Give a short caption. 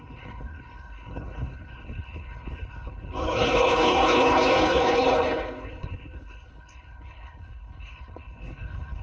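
Air horn of a BNSF freight train led by a GE ES44C4 locomotive, sounding long blasts for the grade crossing.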